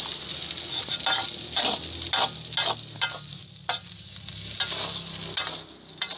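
Rice stir-frying in a wok, sizzling steadily. A plastic spatula turns and scrapes it against the pan in about ten short, irregular strokes.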